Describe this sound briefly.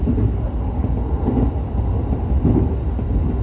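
JR East E231-series electric commuter train running at speed, heard from inside the driver's cab: a steady rumble of wheels on rail with a few faint clicks.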